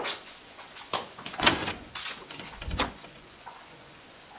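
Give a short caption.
Wooden door being handled: a run of latch clicks and knocks.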